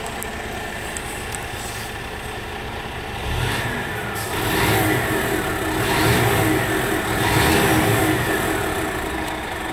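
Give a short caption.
Scania R440 truck's 13-litre inline-six diesel running at idle.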